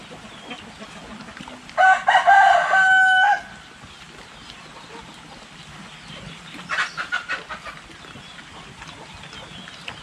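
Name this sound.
chicken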